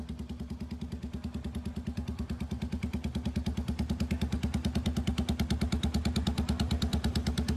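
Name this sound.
motorcycle exhaust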